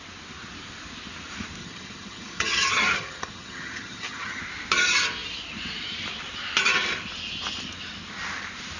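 Metal spatula scraping across a flat griddle three times, about two seconds apart, over a steady sizzle of parottas frying in oil.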